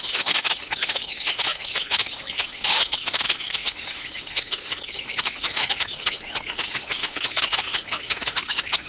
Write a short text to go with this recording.
Workers cut concrete floor into sections.